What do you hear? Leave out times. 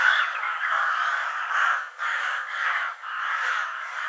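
Crows cawing, many calls overlapping into a continuous chorus with no breaks.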